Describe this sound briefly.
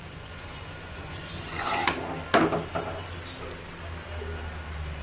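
Metal spatula stirring a thick taro stolon curry in an aluminium pot, scraping and clinking against the pot.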